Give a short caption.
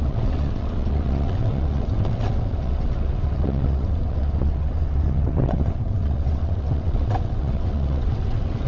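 Steady low rush of wind on the microphone of a camera riding on a moving bicycle, with a few faint clicks scattered through it.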